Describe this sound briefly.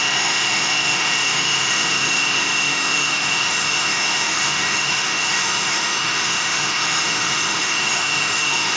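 Electric stand mixer running steadily, its beater whipping cake batter in a stainless steel bowl, with a steady high whine over the motor noise.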